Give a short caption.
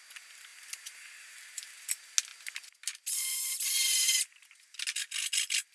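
Hand file rasping the edge of a wooden wall board to shave it down to fit.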